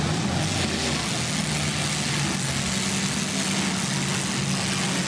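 Demolition derby cars' engines running loudly in a steady drone, their revs rising and falling a little.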